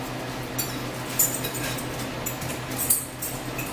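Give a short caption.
Eating at the table: a fork clinking and scraping on a plate, with chewing and small mouth clicks scattered throughout, over a steady low hum.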